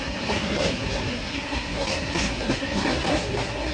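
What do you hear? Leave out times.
A passing train on the next track.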